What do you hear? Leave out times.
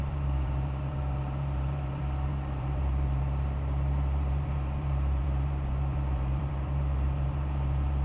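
Diesel engine of a Daewoo 75V compact excavator running steadily with a low drone while its arm and bucket work the trench.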